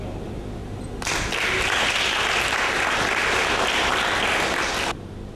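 Audience applauding, many hands clapping. It starts about half a second in and stops abruptly near the end.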